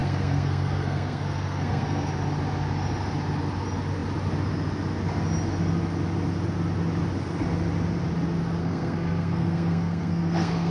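Heavy diesel engine running steadily with a deep hum, its pitch stepping up slightly about halfway through as the revs rise. A short sharp clank near the end.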